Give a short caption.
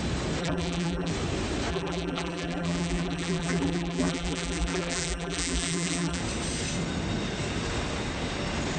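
Autorack freight cars rolling past close by: a steady rumble of steel wheels on rail with wheel clatter, and a high-pitched wheel squeal now and then.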